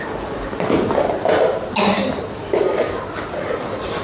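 A handful of sharp knocks and clatters, about five in two seconds, over a low murmur of voices in a room: objects being picked up and handled.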